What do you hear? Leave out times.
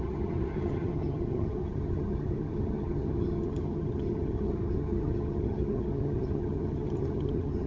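Steady low rumble and hiss of cabin noise inside a Boeing 737-8 MAX airliner, holding an even level throughout.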